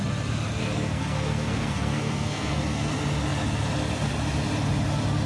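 Motorboat engine running steadily as the boat tows a water skier, its drone growing a little louder toward the end as it comes closer.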